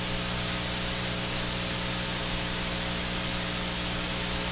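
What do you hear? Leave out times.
Steady hiss with a faint low hum underneath: the recording's background noise, with nothing else sounding.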